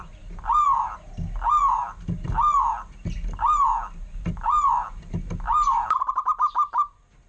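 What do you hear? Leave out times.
Zebra dove (perkutut) cooing.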